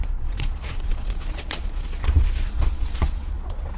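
A cardboard trading-card hobby box being torn open by hand, with a run of crinkling and ripping from its wrapping and flaps.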